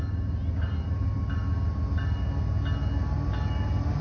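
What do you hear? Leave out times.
BNSF diesel locomotives rumbling as they haul an intermodal train toward a grade crossing, growing louder as they near.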